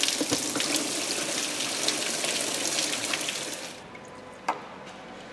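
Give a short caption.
Mercedes CLA 220 CDI four-cylinder diesel engine running at idle with a steady high whine.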